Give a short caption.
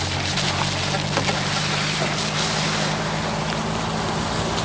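Wind blowing over a phone microphone with a low, steady engine hum underneath.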